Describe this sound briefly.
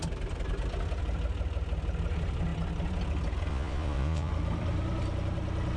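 UTB 445 tractor's diesel engine running steadily under way, heard from inside its cab, its note wavering a little with the load.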